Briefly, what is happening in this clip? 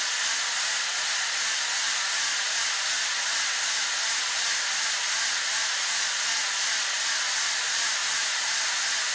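Mountain bike's rear wheel spinning on a stationary trainer stand as the rider pedals, a steady high whirring hiss that holds an even level throughout.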